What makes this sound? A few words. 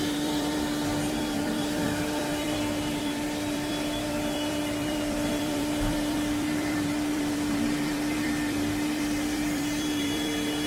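CNC router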